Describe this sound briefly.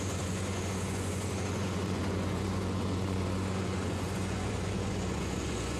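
Zeppelin NT airship's propeller engines running with a steady, unchanging drone.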